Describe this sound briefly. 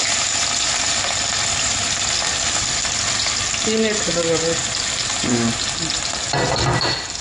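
Fish pieces frying in hot oil in a pan.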